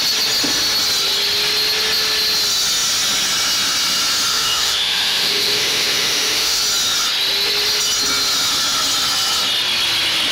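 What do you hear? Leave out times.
Angle grinder cutting into concrete blockwork to cut out damaged bottom blocks, running loud and without a break. Its high whine dips and recovers again and again as the disc bites into the block and eases off.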